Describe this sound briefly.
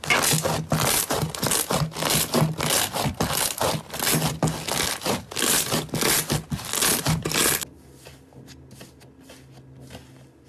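Slime being pressed and squeezed by hand, giving off rapid crackling and popping clicks.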